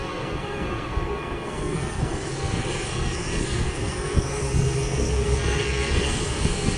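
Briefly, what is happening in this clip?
A steady mechanical drone with a low rumble that holds at an even level throughout.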